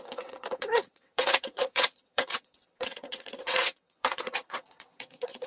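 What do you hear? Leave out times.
GraviTrax large height tiles, hard plastic hexagonal blocks, clicking and clattering against each other and the tabletop in quick irregular bursts as they are picked out of a loose pile and stacked.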